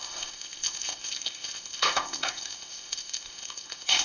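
Wooden spoon stirring a thick tomato chili mixture in a stainless steel pot: faint wet stirring with a few light clicks.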